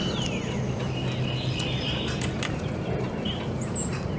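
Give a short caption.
Small songbirds chirping and calling outdoors, with many quick downward-sliding chirps and a few buzzy trills, over a steady low hum.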